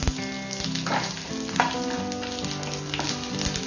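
Tempering of mustard seeds, urad dal, dried red chillies, curry leaves and garlic sizzling in hot oil in an aluminium frying pan, with several sharp clicks and knocks of a utensil against the pan.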